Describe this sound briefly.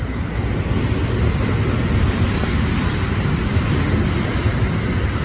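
The 285 series Sunrise Express sleeper train passing through the station without stopping.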